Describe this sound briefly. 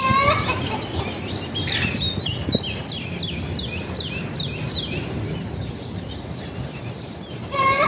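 Domestic hen giving short clucking calls now and then, about seven in all, over a faint bird chorus.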